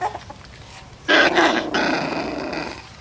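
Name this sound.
puppy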